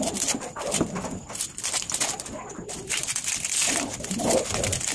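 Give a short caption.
A small kitchen knife peeling red onions. The dry onion skin crackles and the blade clicks and scrapes in quick, irregular ticks.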